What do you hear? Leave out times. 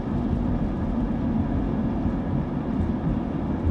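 Steady low road and engine rumble of a car driving along a city street, heard from inside the car.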